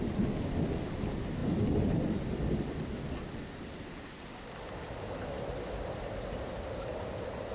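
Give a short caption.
Storm-and-night ambience.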